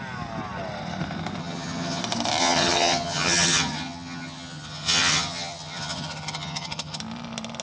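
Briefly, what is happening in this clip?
Small two-stroke youth dirt bikes running around a motocross track, the engine pitch rising and falling as they rev up and shift.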